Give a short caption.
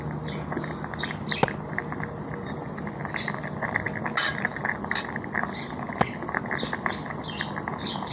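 Smoked-beef and potato curry in coconut milk bubbling gently in an amber glass pot, with small irregular pops and a few sharp clinks. Faint high chirps sound in the background.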